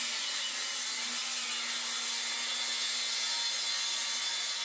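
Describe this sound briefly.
Handheld circular saw switching on and cutting along a long board, its loud whine steady under load.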